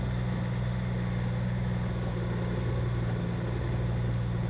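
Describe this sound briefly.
A vehicle engine running steadily at low speed.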